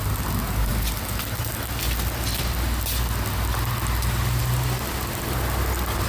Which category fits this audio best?
Sound effects > Natural elements and explosions